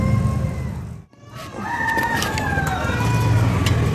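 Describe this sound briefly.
A cat meowing several times, drawn-out calls that rise and fall in pitch, over a low rumble.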